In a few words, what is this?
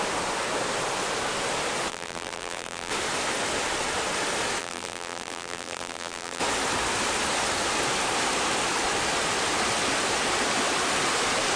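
flowing water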